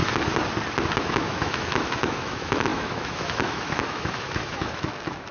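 Fireworks shot up from the ground and bursting overhead: a dense, continuous run of bangs, pops and crackling, easing briefly about four and a half seconds in before picking up again.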